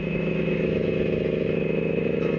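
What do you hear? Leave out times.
Yamaha sport motorcycle engine heard onboard at a steady cruising speed.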